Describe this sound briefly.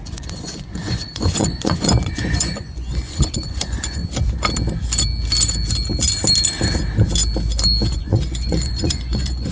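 Dense, irregular metallic clicking and clinking of a steel hex nut and washer being turned by hand on a threaded steel stud, with a thin steady high tone underneath.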